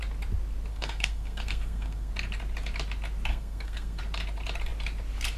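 Computer keyboard typing: irregular quick runs of keystrokes as a class name is typed out.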